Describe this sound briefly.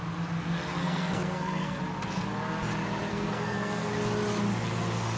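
Several enduro race cars' engines running laps on a short oval, swelling and fading and gliding up and down in pitch as the cars go by.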